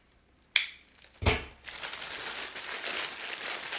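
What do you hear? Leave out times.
Plastic courier mailer crinkling and rustling as it is handled and opened, broken by a few sharp knocks.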